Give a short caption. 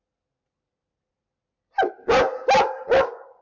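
Dog barking.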